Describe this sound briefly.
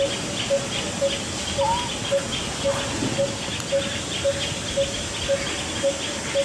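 Birds calling.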